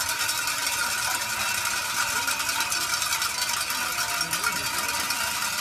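Many small handbells shaken together by a crowd, a dense, unbroken jangle of rapid overlapping rings.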